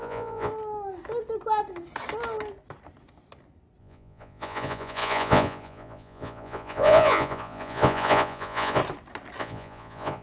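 A young child's voice making drawn-out, falling vocal sounds rather than words, mixed with clicking and rattling of plastic toy parts as the playset's Ferris wheel is turned.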